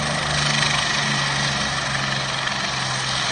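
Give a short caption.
Bell 429 GlobalRanger twin-turbine helicopter.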